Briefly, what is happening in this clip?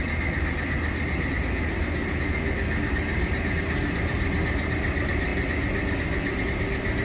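Steady machinery hum of running ventilation equipment.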